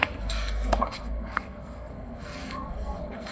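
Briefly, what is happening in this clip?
Large paper sheets handled and turned by hand: paper rubbing and rustling, with scattered light crackles and taps as pages are lifted and laid down.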